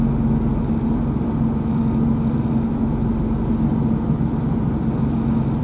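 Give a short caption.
Case IH STX 375's six-cylinder diesel working steadily under load, pulling a disc through field stubble: a constant low engine drone.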